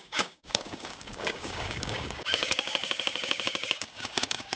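Airsoft guns firing: a few single shots, then rapid full-auto bursts of sharp clicking shots running almost without a break from about a second in.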